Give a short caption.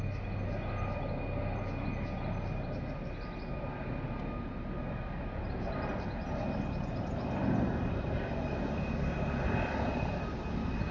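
Helicopter taking off some way off.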